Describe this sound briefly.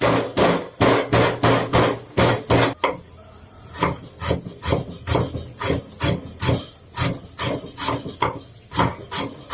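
Cleaver chopping lemongrass on a round wooden chopping board.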